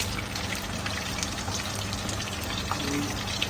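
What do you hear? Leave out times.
Red tilapia frying in hot oil in a wok: a steady sizzle with scattered crackling pops, over a steady low hum.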